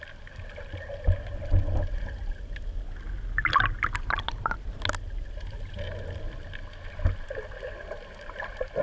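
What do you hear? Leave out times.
Underwater sound picked up by a submerged camera: a low rumble of moving water with scattered sharp clicks and knocks, and a faint steady hum that comes and goes.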